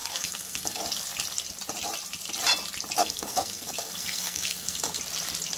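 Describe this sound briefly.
Eggs frying in hot oil in a metal kadai, sizzling steadily, while a spatula scrapes and taps against the pan to scramble them.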